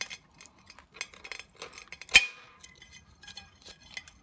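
A kitchen knife cutting down into a live sea urchin's shell, heard as a run of small sharp clicks and cracks, with one loud ringing clink of metal against the ceramic dish about two and a half seconds in.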